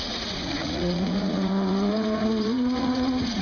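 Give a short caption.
1400 cc-class rally car engines driven hard on a gravel stage, the engine note repeatedly climbing and dropping through gear changes and lifts as the cars come past.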